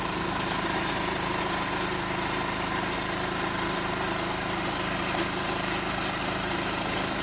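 Small engine of a soil-boring rig, the machine that hoists the heavy drop hammer, running steadily with no hammer blows heard.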